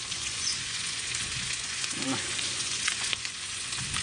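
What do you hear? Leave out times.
Leek, diced Kassler and vegetables sizzling steadily as they fry in a De Buyer iron pan over a wood-fired Bushbox XL stove, with a spatula stirring the pan.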